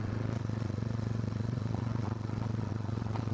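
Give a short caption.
Engine of a 2013 Honda CB500X, a parallel twin with a Staintune exhaust, running under way on the move.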